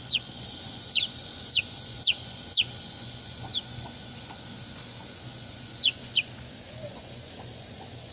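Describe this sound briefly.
Week-old chicks peeping.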